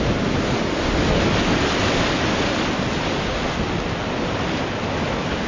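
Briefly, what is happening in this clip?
Rushing whitewater of a river rapid, a loud, steady roar close to the microphone.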